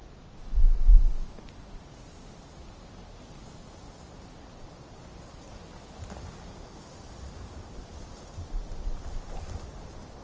Trehörningsjö, Husån - Wind in the grass
Wind in the grass at the shore of the rapids Husån where it flows out in the lake Inre Lemesjön. Cracking sounds from the nearby birch and some bird.In 2 km distance the bells of Trehörningsjö kyrka is playing. The recording was taking place during the soundwalk on the World Listening Day, 18th july 2010 - "Ljudvandring i Trehörningsjö".
18 July 2010, 17:58